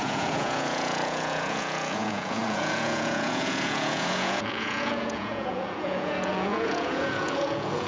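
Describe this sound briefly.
Several bilcross race cars' engines revving hard and easing off as they race, their pitch climbing and dropping again and again through gear changes.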